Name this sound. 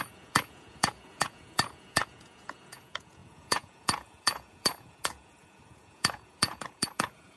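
hammer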